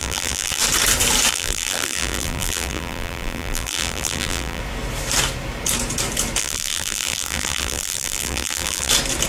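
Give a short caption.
Foil trading-card packs and cards handled by hand: irregular crinkling and rustling with sharp clicks, in two busy spells with a quieter lull between.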